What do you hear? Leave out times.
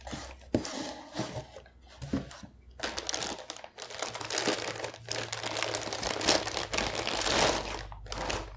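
Clear plastic bag crinkling and rustling in the hands as a round LED grow light is worked out of it, an uneven run of crackles with some sharper, louder ones.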